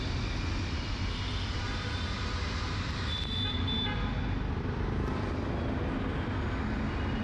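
Steady city street traffic on a wet road: cars and auto-rickshaws running past with tyre hiss. A brief high-pitched tone sounds about three and a half seconds in.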